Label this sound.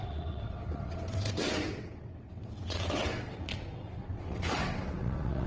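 boxing gloves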